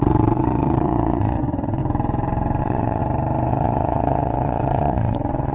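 Motorcycle engine running steadily while riding, heard from on the moving bike, its pitch shifting about a second in and again near the end.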